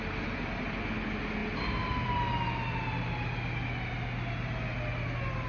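Blanchard 72HD-120 rotary surface grinder running with a steady machine noise. About one and a half seconds in, a whine begins and falls steadily in pitch as the grinding-wheel spindle coasts down after being shut off.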